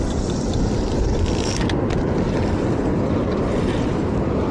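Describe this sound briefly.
Steady rumble of wind and sea on an open fishing boat.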